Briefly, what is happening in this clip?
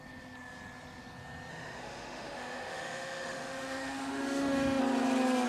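Two electric Flex Innovations RV8 model planes flying past together in formation.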